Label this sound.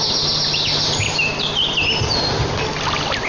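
songbirds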